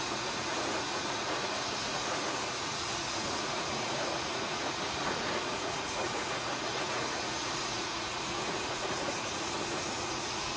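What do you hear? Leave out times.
Pet grooming dryer blowing a steady rush of air through its hose onto a puppy's coat, with its motor running evenly.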